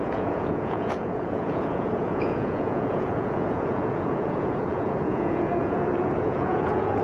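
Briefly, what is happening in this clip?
Steady, loud machinery running aboard a ship, with a person's voice over it.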